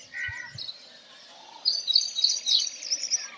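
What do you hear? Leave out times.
Small songbirds chirping.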